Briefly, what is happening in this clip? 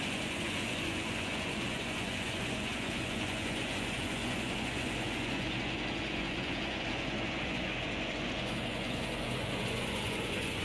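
Case IH combine running.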